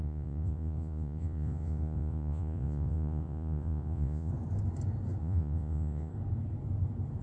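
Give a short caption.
Steady low rumble of a moving car heard inside the cabin: road and engine noise at cruising speed.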